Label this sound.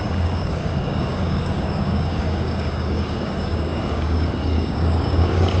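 engine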